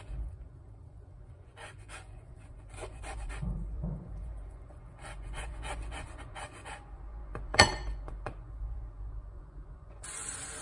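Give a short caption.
Lemon zest rasped on a metal rasp grater in short scraping strokes.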